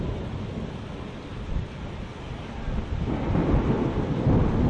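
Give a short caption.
Thunderstorm with heavy rain and rolling thunder.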